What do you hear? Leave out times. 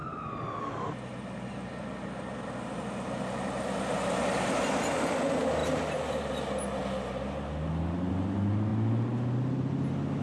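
Fire trucks on an emergency run.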